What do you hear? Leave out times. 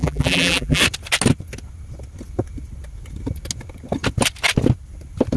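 Handling noise from working on a small carbon-frame drone and tools on a wooden tabletop: a rapid run of clicks and taps.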